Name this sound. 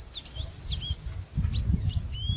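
songbird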